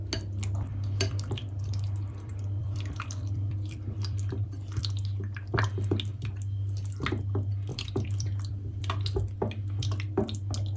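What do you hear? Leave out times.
Silicone spatula stirring chunks of chicken through a thick yogurt-and-spice marinade in a glass bowl: irregular wet squelches and light clicks, over a steady low hum.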